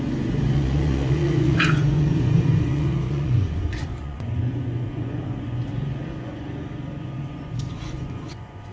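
A steady low rumble or hum, like a running machine, with a few short light clicks and taps from bowls and ingredients being handled.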